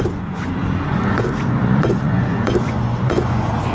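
A steel lug wrench pounding the edge of a car tire beside the rim, five sharp knocks spaced about half a second to a second apart. The blows push the tire's bead back so it reseats on the rim and seals a slow bead leak.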